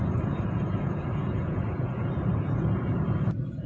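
Steady road and engine noise heard from inside a moving car's cabin, mostly a low rumble. The higher hiss drops away abruptly about three and a half seconds in.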